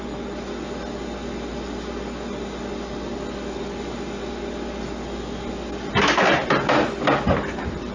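Low steady room hum, then, about six seconds in, a short run of four or five loud knocks and rustles: handling noise as the twine-wrapped glass jar is lifted up to hang.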